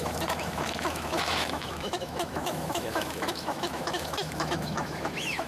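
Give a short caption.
A flock of ducks calling at close range: short quacks and squawks, some falling in pitch, over a constant scatter of short clicks and scratches.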